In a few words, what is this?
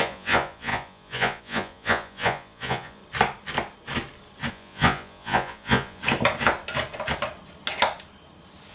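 knife chopping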